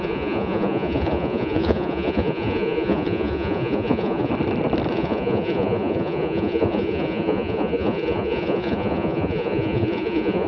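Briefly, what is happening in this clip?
Wind and tyre noise picked up by a camera mounted on a mountain bike rolling down a paved lane: a steady rumble.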